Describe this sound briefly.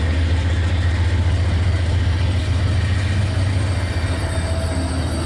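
Amtrak passenger train led by a GE P42DC diesel locomotive passing close by: a steady low diesel engine drone under the noise of the wheels rolling over the rails.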